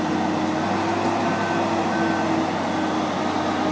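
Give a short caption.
Mobile boat hoist (travel lift) moving with a boat in its slings.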